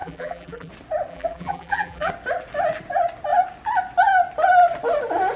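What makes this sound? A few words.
puppy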